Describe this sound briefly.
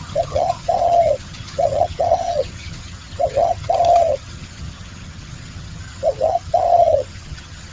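Dove cooing.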